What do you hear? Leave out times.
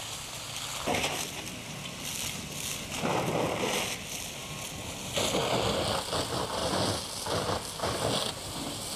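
Large wood-frame building fire: burning timbers crackling and popping over a steady rush of flame.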